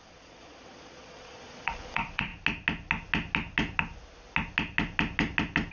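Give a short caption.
Mallet striking a metal bevelling stamp into tooling leather on a stone slab.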